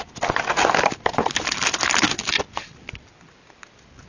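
Cardboard and wrapping crinkling and tearing as a small accessory box is opened and its contents unwrapped, a dense run of crackles lasting about three seconds. After that only a few faint clicks.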